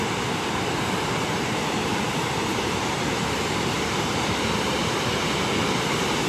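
Steady rushing of river water pouring over a low weir, an even hiss with no changes.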